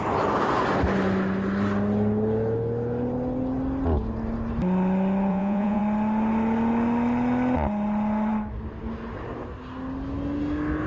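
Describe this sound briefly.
Audi RS4 Avant's twin-turbo V6 accelerating hard through the gears, its pitch climbing and dropping back at each upshift.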